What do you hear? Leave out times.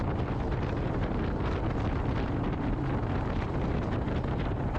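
Steady wind rush across the microphone of a Royal Enfield Meteor 350 ridden at road speed, with the single-cylinder engine's low, even drone underneath.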